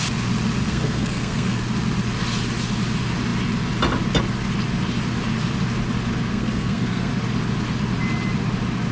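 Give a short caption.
Pan gravy of flour and meat drippings sizzling in a hot cast-iron skillet as it is whisked, over a steady low hum.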